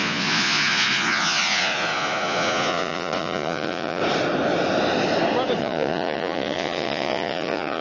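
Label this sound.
model aircraft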